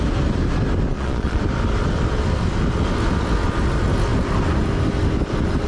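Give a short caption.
Steady engine and road noise of a moving vehicle, with the engine's pitch drifting slightly up and down.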